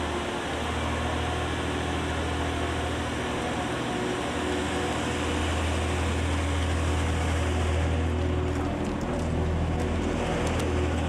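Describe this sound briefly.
TransPennine Express Class 185 diesel multiple unit pulling away from the platform, its underfloor diesel engines giving a deep, steady drone.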